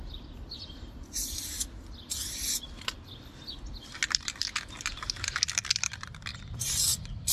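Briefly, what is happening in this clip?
Aerosol spray paint can hissing as paint is sprayed onto a brick wall.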